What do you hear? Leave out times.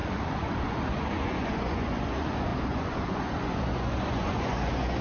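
Busy city road traffic: engines running and tyre noise.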